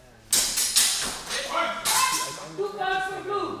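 Raised voices echoing in a large hall, opening with a sudden loud sharp sound about half a second in.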